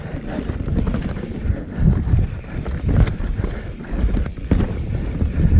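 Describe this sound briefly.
Mountain bike descending a dry dirt singletrack: wind buffeting the microphone, tyres rolling over dirt, and frequent rattles and knocks from the bike over bumps, with several sharp clicks.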